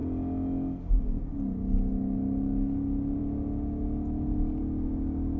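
2015–2017 Ford Mustang GT's 5.0-litre V8 running through a Borla S-Type exhaust, heard from inside the cabin: a shift in pitch and level about a second in, then a steady drone.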